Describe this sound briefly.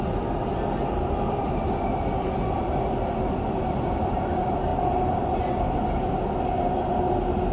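Dubai Metro train running between stations, heard from inside the carriage: a steady rumble with a droning tone.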